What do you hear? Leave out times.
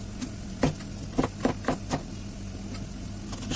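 A crinkle cutter's wavy steel blade chopping through a peeled raw potato and knocking on a wooden cutting board.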